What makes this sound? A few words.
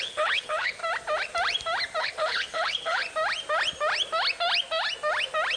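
guinea pig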